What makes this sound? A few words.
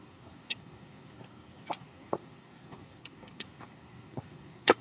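trekking poles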